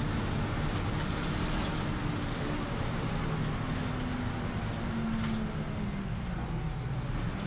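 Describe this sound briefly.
Jelcz M11 city bus's diesel engine heard from inside the moving bus.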